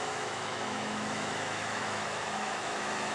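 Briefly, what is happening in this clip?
Oliver six-cylinder farm tractor engine running steadily under heavy load as it drags a weight sled down the pulling track.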